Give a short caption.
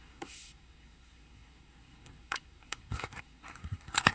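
Foil seal being peeled off a plastic tub by hand: faint scattered crinkles and clicks.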